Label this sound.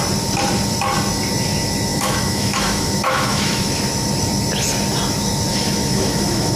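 ambience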